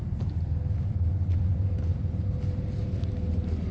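Steady low rumble of vehicle traffic with a faint steady hum, and a few faint footsteps on gravel.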